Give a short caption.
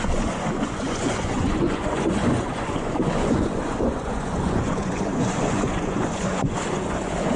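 Shallow river water rushing and splashing around the hull of a narrow wooden boat moving through rapids, with wind noise on the microphone.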